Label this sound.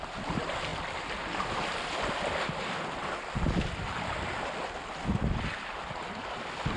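wind and water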